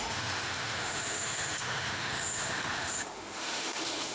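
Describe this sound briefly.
Dry leaf litter rustling and crackling as the monkeys shift about.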